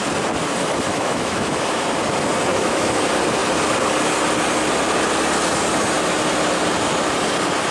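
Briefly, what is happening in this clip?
A large vehicle's engine running steadily, a low hum that drifts slightly in pitch, under a loud, even rushing noise.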